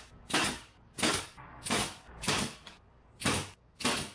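Pneumatic brad nailer firing 5/8-inch brad nails through quarter-inch plywood into a wooden frame: a steady run of sharp shots, roughly three every two seconds.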